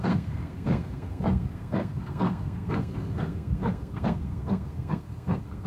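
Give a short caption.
GWR Small Prairie No. 4555 steam train passing and drawing away: sharp wheel clacks over the rail joints as the coaches roll by.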